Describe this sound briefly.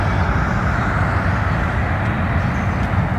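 Road traffic.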